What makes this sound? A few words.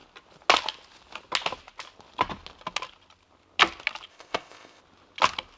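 footsteps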